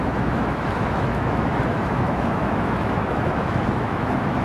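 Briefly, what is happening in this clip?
Steady waterfront ambience: wind on the microphone and moving water, under a low, continuous rumble of distant engines.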